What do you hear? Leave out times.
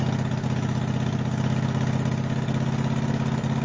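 Kohler engine of a riding lawn mower running steadily after a rocker arm repair.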